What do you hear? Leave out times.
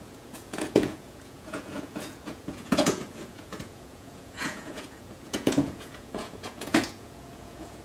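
Irregular taps and scuffs on a cardboard box as a cat paws at a toy popping up through holes cut in the box's top. The taps are scattered, about a dozen, some single and some in quick little clusters.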